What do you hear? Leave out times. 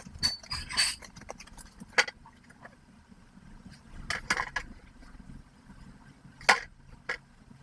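Glass perfume bottles being set down into a clear acrylic tray.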